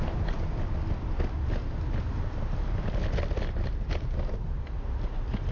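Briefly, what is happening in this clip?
Wind buffeting the action camera's microphone over a steady low rumble of small scooter wheels rolling on wet brick paving, with scattered sharp clicks and rattles.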